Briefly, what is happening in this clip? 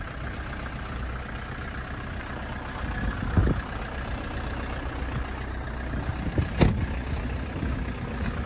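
Kia Bongo3 K2700's 2.7-litre diesel engine idling steadily, with a few sharp knocks over it.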